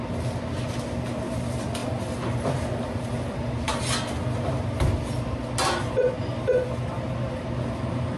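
Steady hum of kitchen equipment, with a loud metal clank from a tray at the oven about four and a half seconds in, then two short ringing knocks.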